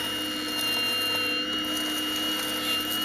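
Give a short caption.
Radio-controlled scale Hitachi 870 excavator working, with a steady high motor whine as it digs.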